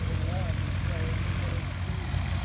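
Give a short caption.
Light-aircraft piston engines with propellers running.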